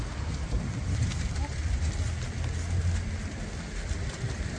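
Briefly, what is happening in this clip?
Street traffic ambience.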